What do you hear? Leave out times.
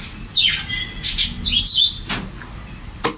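A heavy curved knife chopping raw chicken on a wooden chopping block: a handful of sharp, spaced-out chops. Birds chirp in between.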